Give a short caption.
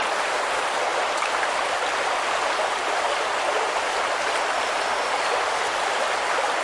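Small forest brook running steadily, a soft even rush of water.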